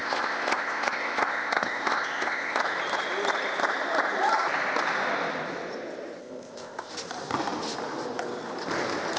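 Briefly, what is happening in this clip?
Table tennis balls clicking sharply off bats and tables, from several rallies at once in a large echoing sports hall, over a steady hubbub of many voices.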